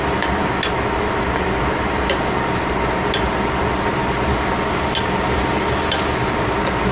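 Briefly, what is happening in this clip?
Vegetables and tuna frying in a stainless steel pan with a faint sizzle over a steady hum.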